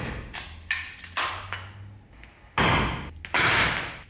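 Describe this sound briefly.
A restored Soviet survival machete chops into a wooden board on a chopping block.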